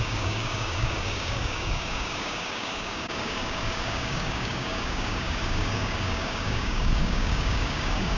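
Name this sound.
car engine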